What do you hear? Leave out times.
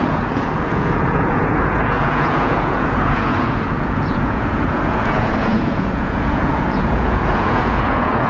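Street traffic with car engines passing at cruising speed.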